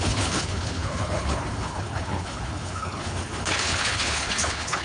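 The Barnstormer junior roller coaster's train running past on its steel track with a steady low rumble. A louder rush of noise comes about three and a half seconds in, then fades near the end.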